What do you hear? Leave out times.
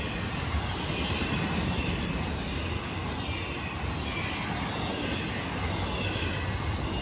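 Freight train of double-stack intermodal well cars rolling past: a steady loud rumble of steel wheels on rail, with faint high squeals now and then.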